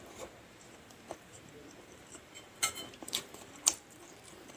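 A metal spoon clinking and scraping against a ceramic plate of rice, a few light clicks, with quiet chewing between.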